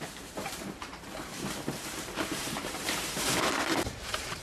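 Rustling and crinkling of things being handled close to the microphone, growing louder, with a few sharp clicks near the end.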